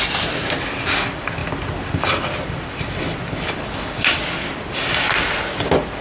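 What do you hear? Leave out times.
A sheet of A4 paper being folded and creased by hand into a paper airplane: irregular rustling and crinkling, with short sharp taps as the folds are pressed down.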